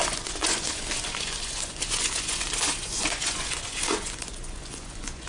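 Clear plastic shrink-wrap crinkling as it is peeled off a hardcover notebook, in irregular crackles with a few sharper ones.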